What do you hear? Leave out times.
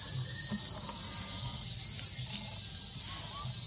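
Steady high-pitched drone of forest insects, with many short rising calls scattered over it.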